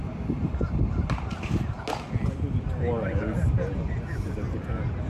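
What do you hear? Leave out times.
Baseballs caught in leather gloves during a game of catch.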